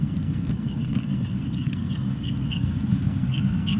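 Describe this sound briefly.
A steady low mechanical hum, like a distant engine or motor running.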